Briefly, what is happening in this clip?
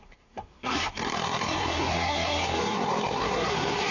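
Tools clicking and knocking against the truck's dashboard parts, with short bursts of a power drill.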